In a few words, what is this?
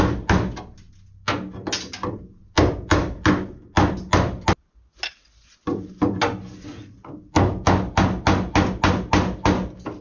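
hammer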